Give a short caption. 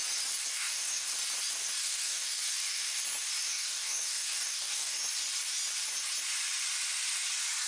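Angle grinder running against a steel ball-peen hammer head clamped in a vise, stripping rust with a wire wheel.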